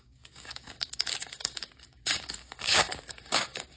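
Foil booster-pack wrapper crinkling and being torn open by hand. A quick run of crackles starts about a second in, with the loudest tearing bursts a little past the middle.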